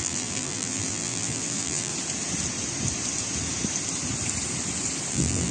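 Steady hiss of heavy tropical-storm rain, with gusts of wind rumbling on the microphone at the start and again about five seconds in.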